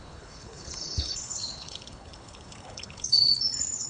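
Small birds singing outdoors: a few high, thin whistled notes early on, then a quick falling series of short notes near the end, over a faint steady outdoor background.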